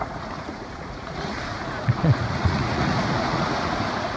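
Small waves lapping and washing at the edge of a sandy beach, a steady soft wash of water.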